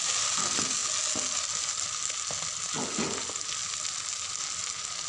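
Boiled eggs and onions sizzling in oil in a pan, a steady frying hiss, with a few faint knocks about halfway through.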